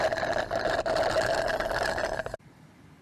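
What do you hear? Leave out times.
Slurping a thick iced blended drink through a plastic straw.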